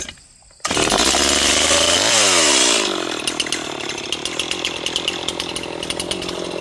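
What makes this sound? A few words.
chainsaw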